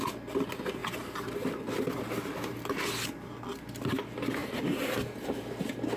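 Cardboard box being opened by hand: flaps pulled back with rustling and scraping, and a few light knocks, sharpest about two seconds and four seconds in.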